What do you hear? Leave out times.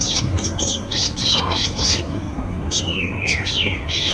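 Male double-collared seedeater (coleiro) singing in its cage.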